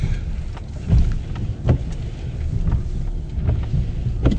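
Pickup truck running with its Western HTS snowplow blade down, pushing snow: a steady low rumble heard from inside the cab, with a few sharp knocks scattered through.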